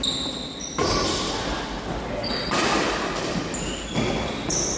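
Badminton doubles rally: sharp racket hits on the shuttlecock about three times, roughly every second and a half, each trailing off with echo, and short high shoe squeaks on the court floor in between.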